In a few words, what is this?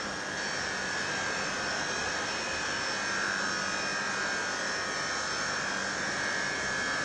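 hum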